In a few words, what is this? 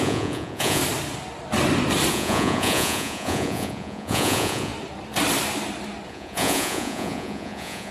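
packing machine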